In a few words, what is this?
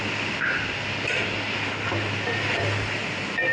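spatula stirring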